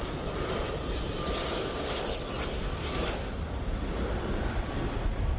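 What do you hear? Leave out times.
Airplane engines during a landing.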